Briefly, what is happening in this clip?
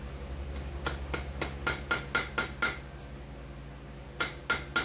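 A small hammer tapping on metal parts of a McCulloch 10-10 chainsaw, each tap with a short metallic ring. There is a single strike.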